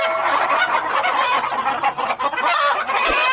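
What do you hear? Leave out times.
A flock of Australorp chickens clucking and calling continuously, with roosters crowing now and then.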